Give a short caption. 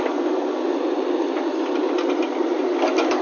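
JCB backhoe loader running as it digs soil, with engine and hydraulic noise and the bucket scraping earth.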